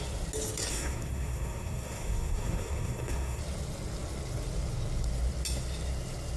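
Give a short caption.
Tomato, onion and mint mixture sizzling in a steel pressure cooker as a steel spoon stirs it, with several sharp clinks of the spoon against the pot.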